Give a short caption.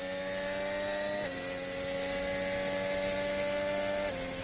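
Formula 1 cars' 1.6-litre turbo-hybrid V6 engines at racing revs, passing by with their pitch sweeping up and down.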